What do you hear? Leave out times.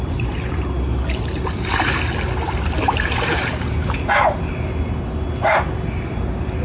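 A person wading through shallow floodwater.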